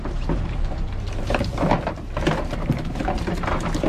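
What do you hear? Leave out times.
Honda outboard motor idling with a steady low hum, under water lapping and splashing against the aluminium hull.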